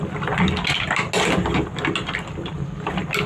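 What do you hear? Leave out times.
A metal ladle stirring and scooping green mussels in a pot, the shells clattering and clinking against each other and the pan in quick, irregular knocks.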